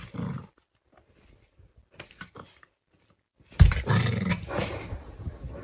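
Corgi puppy growling: a short growl just after the start, then a sudden, louder growl about three and a half seconds in that lasts about a second.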